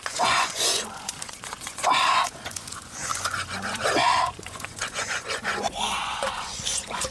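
A long knife blade scraped hard along a raw cow's leg and hoof on a flat stone, scraping the hide clean: rasping strokes of about half a second each, roughly one a second, irregular.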